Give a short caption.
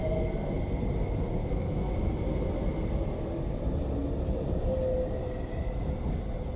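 MTR electric multiple-unit train pulling out of the platform.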